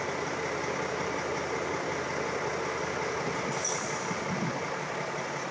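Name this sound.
log truck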